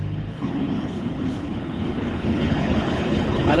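Steady rumble of street traffic with passing vehicles, rising a little in level toward the end.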